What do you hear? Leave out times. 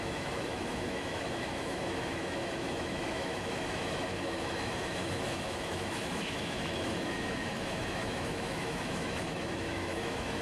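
Union Pacific freight train's diesel locomotive horn sounding several blasts.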